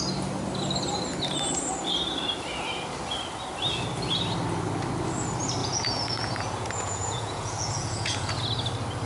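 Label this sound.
bird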